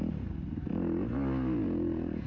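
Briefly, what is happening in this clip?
Motocross dirt bike engine heard from on the bike, revving up and down again and again as the rider accelerates and backs off around the track.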